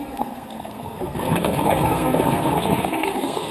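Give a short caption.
Scuba diver breathing underwater through a regulator.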